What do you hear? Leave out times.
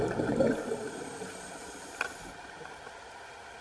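Scuba regulator breathing underwater.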